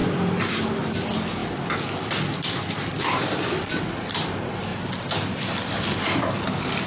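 Irregular sharp rustles and clicks, about a dozen, from paper-wrapped durian flesh and plastic being handled and set down.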